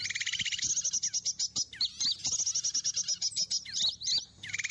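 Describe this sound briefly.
Bird-lure recording: dense, overlapping high chirps and trills of many small songbirds mixed together, going on without a break.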